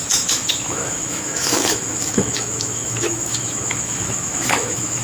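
Mouth sounds of a person chewing ripe mango slices: a quick run of wet clicks and smacks in the first half-second, then fainter scattered ones. Under it runs a steady, high, thin cricket trill.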